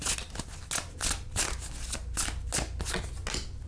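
A deck of tarot cards being shuffled by hand: a quick, irregular run of soft card flicks and slaps, about four or five a second.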